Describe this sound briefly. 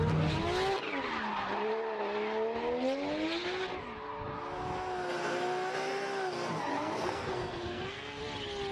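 Nissan RB26 straight-six engine of a 1000 hp BMW M3 drift car revving hard, rising and falling repeatedly through a drift, with tyres screeching as they spin.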